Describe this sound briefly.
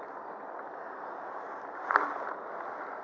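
Shallow river water running over riffles, a steady rushing.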